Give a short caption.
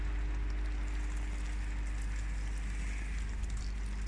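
Steady rain hiss with a low rumble underneath and a faint steady hum.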